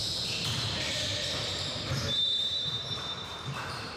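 Basketball game in play: a ball bouncing on a gym court amid shuffling feet, with a high squeak lasting about half a second a little past halfway.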